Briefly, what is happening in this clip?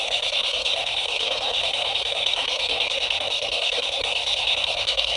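SB-7 spirit box sweeping through radio stations: a loud, steady hiss of radio static with no voices coming through.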